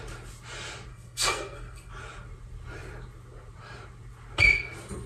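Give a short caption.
A man breathing hard through a set of pull-ups, with a short forceful puff of breath on each pull.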